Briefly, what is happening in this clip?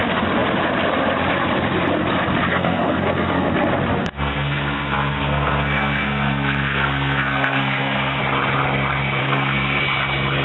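Jet fighters' engines, F-86 Sabre and MiG-15, running as the planes taxi: a steady high turbine whine over a low droning hum. It comes as a string of short clips that cut off abruptly, the first of them a broad rushing noise.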